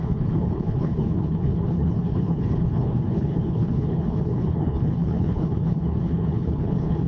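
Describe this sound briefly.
Steady, unchanging low rumble inside the cabin of a Boeing 777-300ER climbing at altitude: the GE90-115B engines at climb power and the airflow over the fuselage, heard from a window seat.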